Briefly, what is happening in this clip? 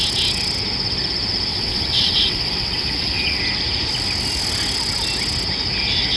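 A steady, shrill insect chorus holding one high pitch.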